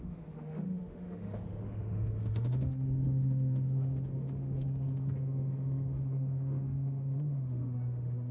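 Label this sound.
boat engine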